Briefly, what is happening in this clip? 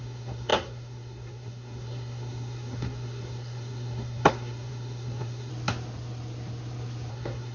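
A can opener working its way around a can of tomato pasta sauce.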